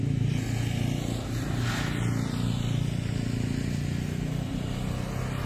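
Motorcycle engine running steadily close by.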